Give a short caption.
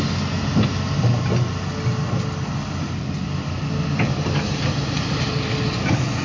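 Hitachi Zaxis 210F amphibious excavator's diesel engine running steadily under load while it digs.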